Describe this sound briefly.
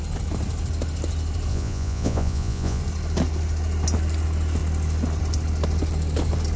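Diesel dump truck engine idling, a steady low hum with faint scattered clicks over it.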